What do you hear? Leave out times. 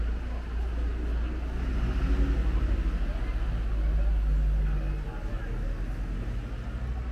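Town street ambience.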